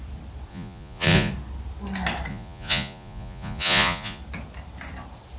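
Sharp metallic clinks of a hand tool prying and knocking against the engine of a Ford 7610 tractor during disassembly. The two loudest come about a second in and about three and a half seconds in, with fainter taps between.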